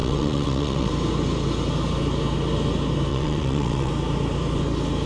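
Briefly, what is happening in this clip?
High-pressure drain jetter's engine and pump running steadily under load while jetting a sewer line: a constant drone with a steady low hum.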